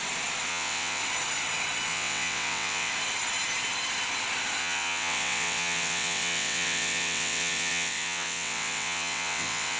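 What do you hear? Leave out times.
Large sawmill band saw running steadily and ripping teak offcuts into boards. The sound shifts in character a few times along the way.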